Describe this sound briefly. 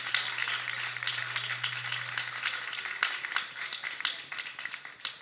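Applause that thins out to a few scattered claps as it fades away.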